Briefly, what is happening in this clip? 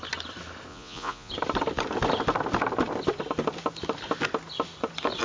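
Serrated kitchen knife stabbing and prying into a plastic car bumper cover to open a hole, a run of sharp, irregular clicks and cracks as the plastic gives.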